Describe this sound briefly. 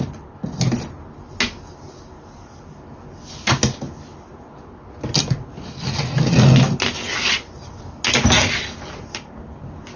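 Cat toys being played with.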